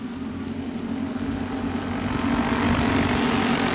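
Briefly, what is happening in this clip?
A pack of cage karts' small single-cylinder engines buzzing around a dirt oval.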